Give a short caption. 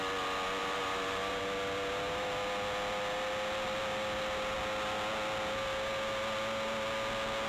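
Odyssey off-road vehicle's engine running hard under load, close and loud.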